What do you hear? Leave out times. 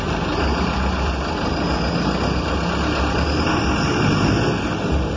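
City bus running and driving, heard from inside the cabin near the driver: a steady low engine hum with road noise.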